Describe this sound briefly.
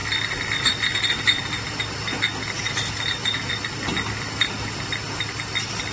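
BXGF14-12-4 beer bottle filling machine running, glass bottles clinking and knocking in its star wheels over a steady hum.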